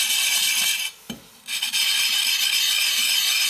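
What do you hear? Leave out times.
Steel cleaver edge being honed with a round hand-held sharpening stone.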